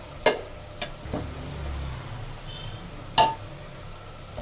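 Slotted spatula stirring frying onions and herbs in a steel pot, scraping the bottom, with two sharp knocks against the pot about three seconds apart and a few lighter clicks over a faint sizzle.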